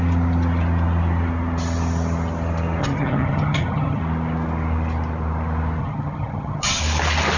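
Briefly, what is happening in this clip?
Compressed air hissing out of the pneumatic wing rig's valves.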